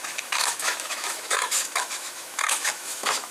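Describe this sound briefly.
Small scissors snipping through thin card: several sharp snips at uneven intervals.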